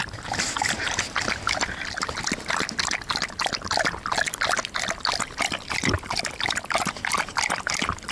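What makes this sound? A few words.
dog eating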